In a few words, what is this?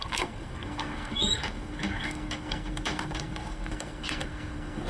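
screwdriver handling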